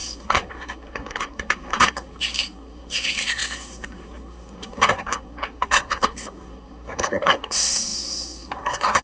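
Clicks, taps and scrapes of metal as the brass hose fitting of a portable mini gas stove is screwed onto a gas canister and the stove's metal pot supports are handled, with several short hisses.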